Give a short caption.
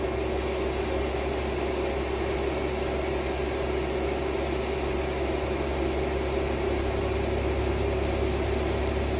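Steady machinery hum with a constant tone running through it.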